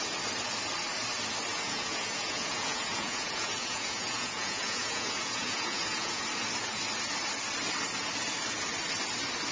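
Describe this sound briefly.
Toroidal coil winding machine running, its ring and rollers spinning as enamelled copper wire is fed onto the ring.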